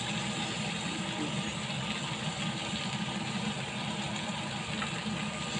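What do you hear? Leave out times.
Lamb chops sizzling steadily in a hot grill pan over a steady low hum, with an occasional click of metal tongs against the pan as the chops are turned.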